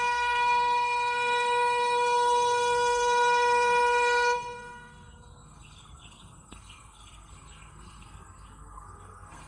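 EMD WDP-4D diesel locomotive's horn sounding one long steady note for about five seconds as the train approaches. After the horn stops, birds chirp over a low rumble that grows as the train draws nearer.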